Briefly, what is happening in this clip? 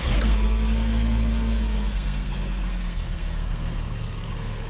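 A 2007 Volkswagen New Beetle's engine being started.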